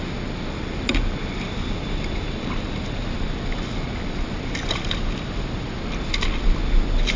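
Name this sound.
fish splashing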